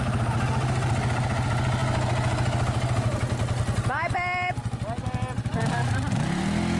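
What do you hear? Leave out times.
Quad (ATV) engines, among them a Polaris sport quad, running steadily at low speed.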